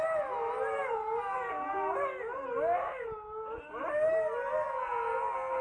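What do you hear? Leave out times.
Three Siberian huskies howling together, their wavering howls overlapping and gliding up and down.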